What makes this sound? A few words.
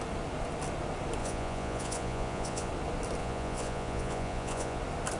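clicks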